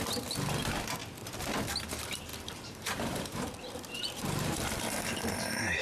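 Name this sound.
cage birds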